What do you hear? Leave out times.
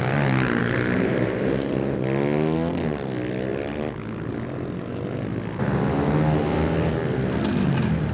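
Several dirt bike engines racing together, each one revving up and dropping back again and again as the bikes accelerate and shift, with the engines overlapping one another.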